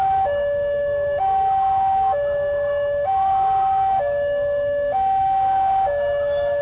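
Railroad level-crossing warning alarm sounding a loud two-tone hi-lo signal, each tone held about a second, over a low rumble. The alarm means the barriers are down and a train is approaching.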